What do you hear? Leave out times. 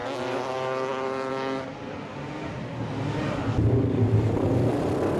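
Classic racing motorcycles running at high revs past a street circuit, one after another. The engines swell as each bike passes and fade away.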